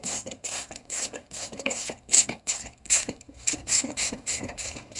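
Hand spray bottle squirted over and over in short hissing spritzes, about three a second, misting freshly sown seeds to wet them and hold them down.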